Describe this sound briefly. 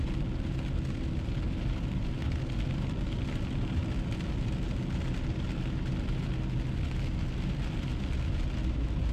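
Steady drone of a car driving, heard inside the cabin: engine and tyre noise with a steady hum, and rain on the windshield.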